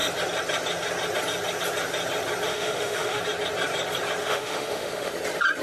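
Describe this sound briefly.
An engine or motor running steadily with a fast, even pulse.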